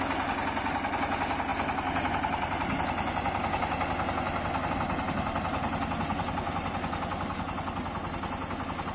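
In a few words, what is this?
power tiller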